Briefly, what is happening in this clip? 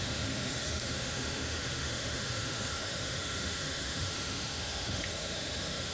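Steady running and road noise of a vehicle rolling slowly, with a low rumble and a faint steady hum.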